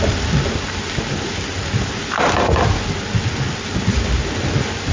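A short clatter of a few sharp knocks about two and a half seconds in, over faint steady background noise.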